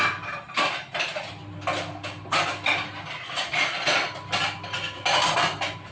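Kitchen clatter: irregular clinks and knocks of dishes and utensils being handled, over a low steady hum.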